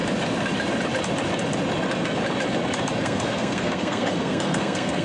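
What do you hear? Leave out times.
Freight train of covered hopper cars rolling steadily past, steel wheels rumbling on the rails and clicking over rail joints.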